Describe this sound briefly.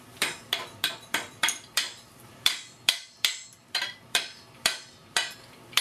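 Metal-on-metal hammer blows at the valve of a steel gas cylinder, struck to loosen the valve.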